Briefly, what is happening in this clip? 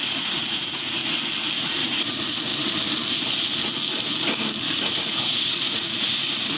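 Wet spice paste and potatoes sizzling in hot mustard oil in a kadai: a steady, even hiss of frying.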